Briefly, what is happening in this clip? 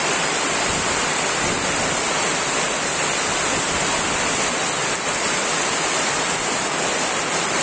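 Heavy nor'wester rain pouring down in a steady, loud, even rush with no let-up.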